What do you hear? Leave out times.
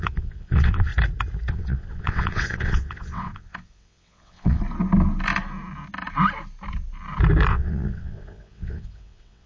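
Open canoe being paddled, heard through a camera mounted on the boat: water and paddle against the hull come in uneven loud bursts of low rumble with sharp knocks, separated by quieter gaps.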